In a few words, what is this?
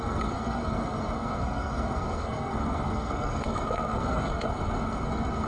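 room noise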